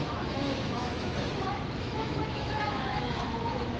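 Steady restaurant background noise, an even hum with faint voices of other people talking at a distance.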